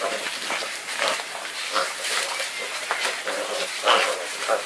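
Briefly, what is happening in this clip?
A litter of puppies growling and squealing in short bursts as they play tug-of-war over towels.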